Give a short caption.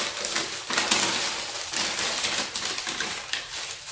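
Newspaper wrapping being unfolded and crinkled by hand.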